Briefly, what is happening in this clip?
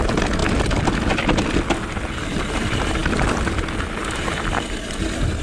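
Mountain bike ridden over a dirt and gravel trail: tyre rumble and rattling of the bike, with a low wind rush on the microphone.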